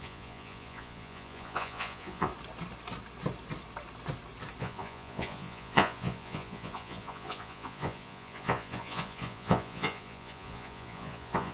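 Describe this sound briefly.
Kitchen knife chopping on a wooden cutting board.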